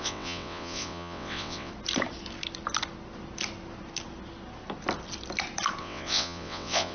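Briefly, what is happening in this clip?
Crunchy bead-filled slime crumbled between fingers, giving a dense run of fine crackling and crunching.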